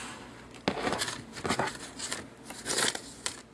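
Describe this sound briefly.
Card stock panels being handled on a cutting mat: scattered taps, slides and rustles of paper.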